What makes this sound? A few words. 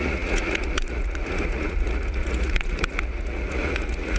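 race car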